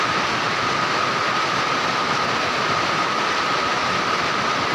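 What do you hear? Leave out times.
Heavy rain pouring onto a flooded concrete yard and roofs, a dense, steady hiss. A thin steady tone sits underneath.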